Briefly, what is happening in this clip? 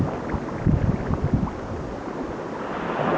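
Small waves washing on a sandy beach.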